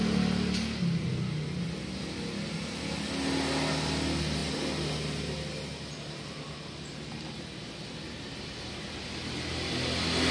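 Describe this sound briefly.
A motor vehicle engine running, its note rising and falling.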